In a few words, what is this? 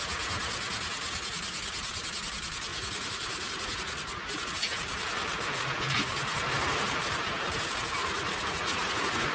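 spray can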